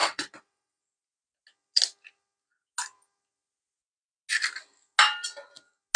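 Eggs being cracked against the rim of a mixing bowl: a series of sharp taps and clinks with a brief ring, coming in small clusters every second or so.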